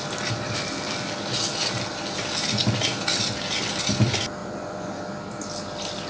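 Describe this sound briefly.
Wire whisk stirring thick semolina batter in a stainless steel bowl.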